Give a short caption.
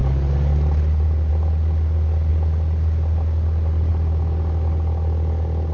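Single-engine light aircraft's piston engine and propeller, heard from inside the cabin, running steadily at low power.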